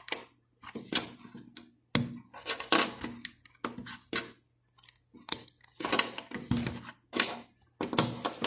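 Small plastic LEGO pieces clicking and snapping as they are pulled off and pressed onto a plate, in irregular sharp clicks with short pauses between.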